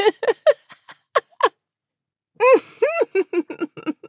Sound effects > Human sounds and actions
Title: Happy Fun Laugh – Real Voice (No FX) Description: A natural, joyful human laugh recorded with warmth and clarity. Captured using a RØDE NT1 microphone, Focusrite Scarlett interface, and recorded in Adobe Audition, with no added effects.